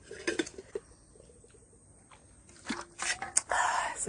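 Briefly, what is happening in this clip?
Stainless steel stacking food containers clinking and knocking together as they are handled and stacked, in a scattered series of short metallic clinks.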